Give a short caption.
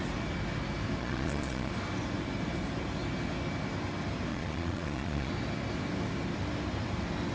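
Steady low background rumble, with a few faint small ticks from fishing line and rubber float stoppers being handled.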